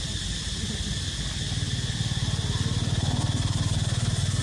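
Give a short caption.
Steady high-pitched drone of insects in the surrounding trees, with a faint fast pulsing in its upper part.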